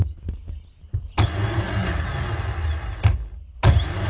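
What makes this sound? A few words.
starter motor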